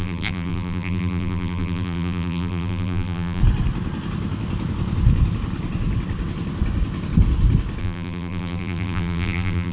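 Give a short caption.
Wind buffeting the microphone outdoors, a steady low rumble that starts after a brief silence, with a few sharp clicks scattered through it.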